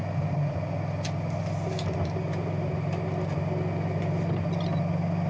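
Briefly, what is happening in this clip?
Steady low room hum with a few faint clicks and light rustles of trading cards being slid into plastic penny sleeves and handled.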